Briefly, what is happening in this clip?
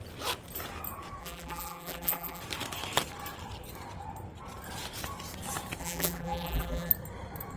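Scattered light clicks, taps and small rattles, as of small objects or gear being handled, over a faint background.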